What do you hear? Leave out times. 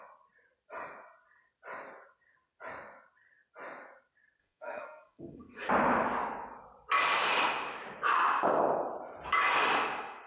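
A kettlebell lifter's heavy, quick, rhythmic breathing while holding two 32 kg kettlebells in the rack position.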